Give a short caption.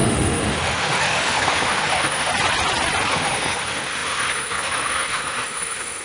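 Z-8 helicopter heard from its open cabin door while hovering for a winch hoist: a steady rush of rotor wash and engine noise with a constant thin high-pitched whine.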